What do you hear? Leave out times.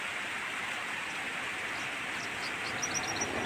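Steady rain falling on a tiled roof, with birds chirping in short bursts throughout.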